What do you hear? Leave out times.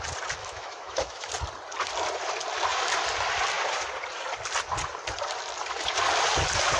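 Water and wind noise washing around a small outrigger fishing boat, swelling and easing, with scattered light clicks and knocks.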